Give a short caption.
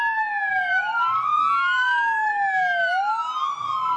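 Two police car sirens wailing at once.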